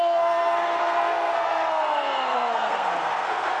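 A football commentator's long drawn-out 'gooool' cry: one vowel held on a steady note for over two seconds, then sliding down in pitch and dying away. Steady crowd noise from the stadium broadcast runs beneath it.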